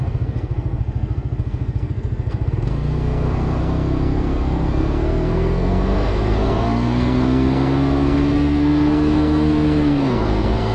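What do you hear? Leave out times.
Suzuki GSX-R125's single-cylinder four-stroke engine pulling away from low revs and accelerating through the gears: its pitch climbs.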